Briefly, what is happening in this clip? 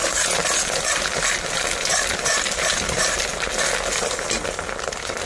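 Egg frying in hot ghee and oil in a metal kadai, sizzling steadily while a metal spatula stirs and scrapes it, with many small clinks of the spatula on the pan.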